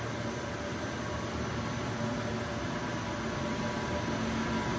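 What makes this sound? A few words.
industrial furnace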